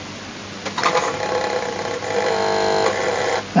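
Nernst lamp's switching relay buzzing as the glower begins to conduct, then cutting out suddenly as it switches the heater off. The buzz starts about a second in and lasts about two and a half seconds.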